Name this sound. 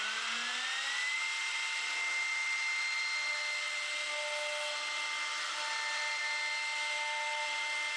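CNC router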